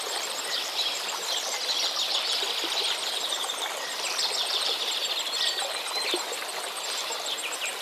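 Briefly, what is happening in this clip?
Nature ambience: many small birds chirping and twittering over the steady rush of running water.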